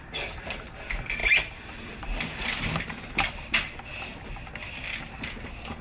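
Light knocks, clicks and rustling as a person clambers about with a metal tripod and onto a leather couch, with two sharper knocks, the loudest about a second in and another about three and a half seconds in.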